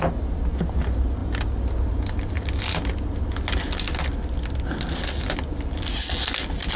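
Cellophane wrapper of a trading-card pack crinkling and tearing as it is handled and opened, in scattered crackles that grow busier in the second half, with a sharp snap about six and a half seconds in.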